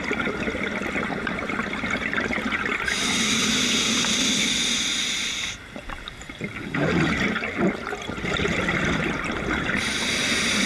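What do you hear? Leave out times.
A scuba diver breathing through a regulator underwater: three long hisses as air is drawn through the demand valve, alternating with the bubbling and gurgling of exhaled air rising away.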